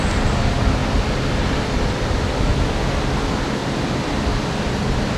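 Wind on the microphone: a steady rushing noise with an uneven low rumble.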